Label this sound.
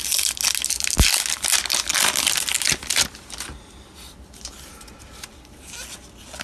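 card pack wrapper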